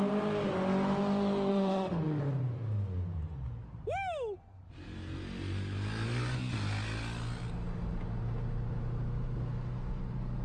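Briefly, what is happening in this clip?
Nissan 240SX engine revving hard.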